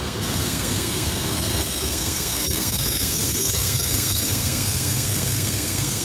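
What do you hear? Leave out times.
Z-scale model train, a BR 50 steam locomotive model pulling a short goods train, running along the track.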